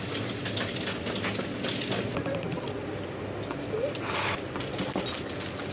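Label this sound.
soil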